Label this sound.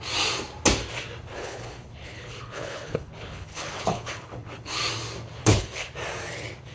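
breathing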